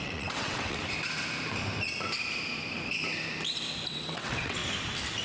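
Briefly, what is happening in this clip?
Badminton doubles rally: court shoes squeak on the gym floor again and again, with a few sharp cracks of rackets striking the shuttlecock.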